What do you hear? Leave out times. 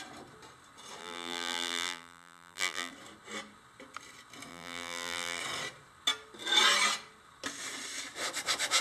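Hand scrubbing of cement haze off a tiled countertop.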